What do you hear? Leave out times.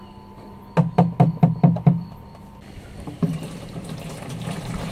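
Water poured from a large plastic bottle into a plastic watering can.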